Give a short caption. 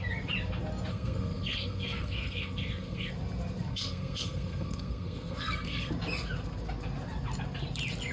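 Young budgerigars chirping in scattered clusters of short twitters.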